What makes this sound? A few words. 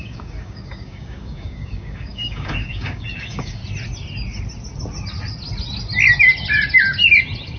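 birds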